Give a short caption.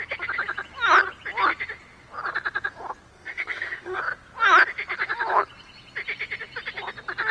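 Chorus of pond frogs croaking.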